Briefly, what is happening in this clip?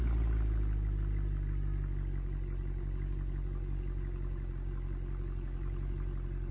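Mercedes C63 AMG's 6.2-litre V8 running at a raised cold-start idle, heard at the quad exhaust tips.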